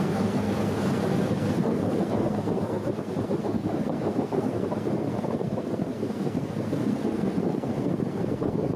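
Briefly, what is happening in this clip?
Long-tail boat under way, its engine running steadily, with wind rushing over the microphone.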